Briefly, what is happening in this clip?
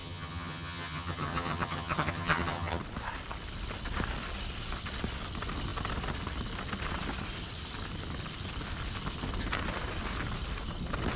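Mountain bike descending a rough technical trail: wind rushing over the camera microphone makes a steady low rumble, with rattles and knocks from the bike over rocks and roots.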